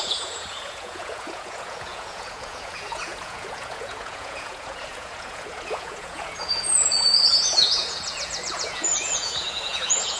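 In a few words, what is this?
birdsong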